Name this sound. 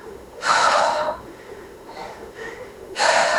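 breathing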